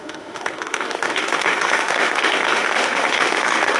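Audience applause, a mass of hand claps that starts faintly and swells to full, steady clapping within about a second and a half.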